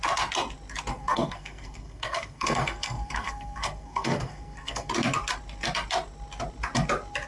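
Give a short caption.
Irregular light clicks and ticks from the needles of a domestic knitting machine as stitches are moved by hand so there is one stitch per needle, leaving empty needles to form an eyelet row.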